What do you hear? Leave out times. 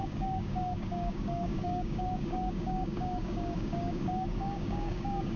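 Steady rush of airflow around a Mini Nimbus HS7 glider's cockpit, with the audio variometer's single tone wandering up and down in pitch as it signals climb and sink.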